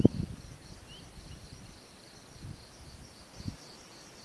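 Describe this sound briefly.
Insects chirring steadily in a high, pulsing trill.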